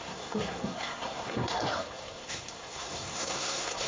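Oil sizzling steadily as parippu vada (lentil fritters) deep-fry in an aluminium wok, with a few clinks and scrapes of a steel spatula against the pan as another fritter is slid into the oil.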